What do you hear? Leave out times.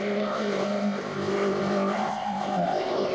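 Several racing kart engines running at high revs, their pitch rising and falling as the karts accelerate and brake through the corners.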